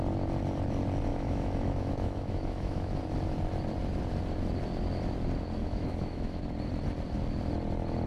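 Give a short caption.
Venom Ghost Chopper 250 motorcycle engine running steadily at road speed, heard from on the bike along with wind and road noise.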